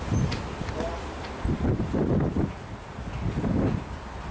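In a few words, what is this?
train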